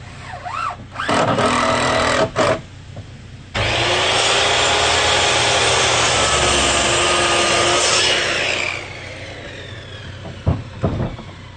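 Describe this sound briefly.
A cordless drill briefly drives a screw into a wooden post.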